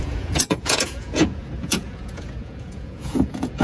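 A 17 mm wrench clinking and knocking against the seat-belt buckle's mounting bolt and the metal seat frame while the bolt is broken loose. There are about half a dozen sharp metallic clicks, irregularly spaced, with a pause in the middle.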